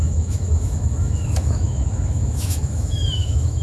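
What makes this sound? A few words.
kitten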